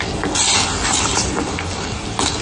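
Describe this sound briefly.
Brown-sugar syrup bubbling at a boil in a steel pot, with a few short splashes and knocks as saba banana pieces are tipped in and stirred.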